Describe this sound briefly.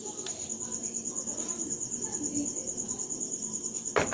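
Metal parts of a disassembled spinning fishing reel clicking and knocking as they are handled on a wooden workbench.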